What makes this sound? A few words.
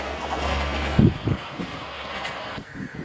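train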